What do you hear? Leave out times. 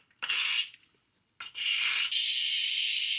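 Instant Pot pressure-release valve venting steam.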